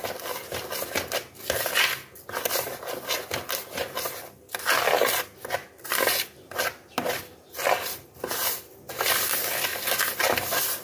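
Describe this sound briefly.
Hand mixing flour and egg in a plastic bowl.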